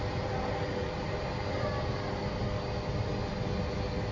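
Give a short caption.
Steady hubbub of a crowded street market: many distant voices blended into an even din, with no single voice standing out.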